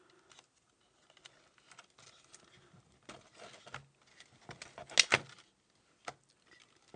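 White plastic multi-pin wire connectors being pulled off a circuit board: wires rustle, with a few sharp plastic clicks, the loudest about halfway through and another near the end.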